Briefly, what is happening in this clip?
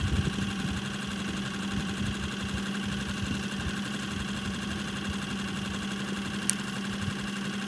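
Boat's outboard motor running steadily at low trolling speed, a constant hum with a few faint ticks.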